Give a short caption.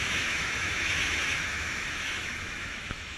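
Steady wind rushing over the camera's microphone as a skydiver glides down under an open parachute canopy.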